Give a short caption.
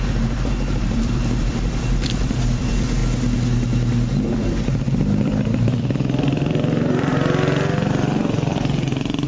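Road traffic.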